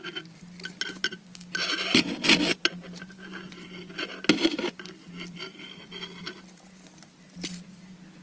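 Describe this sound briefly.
Irregular bursts of scraping and rubbing: handling noise from tongs and a hand working inside a plastic tarantula enclosure, against its web and shed skin. A faint steady low hum runs underneath.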